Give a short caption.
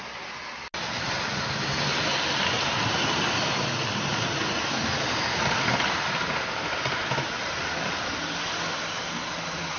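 OO gauge model InterCity 125 (HST) train running on sectional track: a steady electric motor hum with wheels rumbling on the rails.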